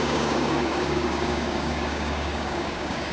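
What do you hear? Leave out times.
Air horn of a Bangladesh Railway ALCO diesel locomotive blowing long warning blasts to clear people off the track.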